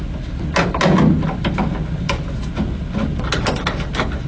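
Boiler display panel being handled and screwed back into place with a hand screwdriver: a cluster of knocks and rattles about half a second in, then scattered clicks and scrapes, and a sharp knock near the end.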